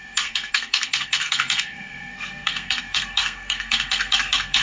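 A computer keyboard key tapped rapidly over and over, in two runs with a short pause about two seconds in, to break into the BIOS setup as the PC boots. Under it is a faint steady whine from the Shuttle XPC's power-supply fan, which is dead noisy.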